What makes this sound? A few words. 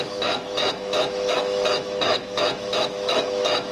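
fly cutter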